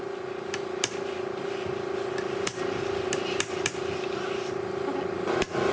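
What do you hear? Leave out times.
Sharp metal-on-metal taps of a hand hammer on a steel shaft and drift, fitting a cast-iron bearing housing. Scattered single taps.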